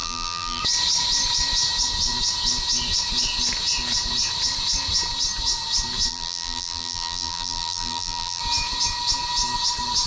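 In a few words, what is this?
insects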